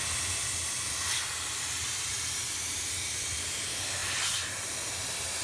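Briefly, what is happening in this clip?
Dry steam hissing steadily from an Optima steamer's flat wand nozzle as it is sprayed into the fins of an HVAC coil.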